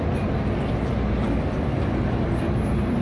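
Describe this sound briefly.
Two low-flying helicopters heard at a distance: a steady low rotor rumble mixed with city background noise.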